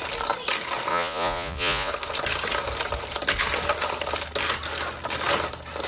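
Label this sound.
clattering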